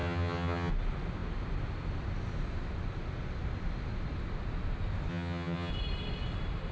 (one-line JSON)
{"title": "Chung Shan Creative Hub, Taipei - in the square", "date": "2014-02-06 13:18:00", "description": "Sitting in the square, Environmental sounds, Traffic Sound, Binaural recordings, Zoom H4n+ Soundman OKM II", "latitude": "25.06", "longitude": "121.52", "timezone": "Asia/Taipei"}